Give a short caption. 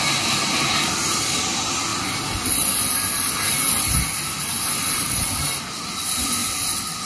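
Large vertical band saw running and cutting timber: a steady hissing whine with a high tone, broken by a few knocks of wood being handled.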